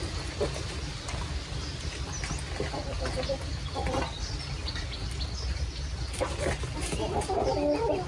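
A flock of chickens clucking in short broken calls as they feed, busiest about seven and a half seconds in, with scattered short clicks.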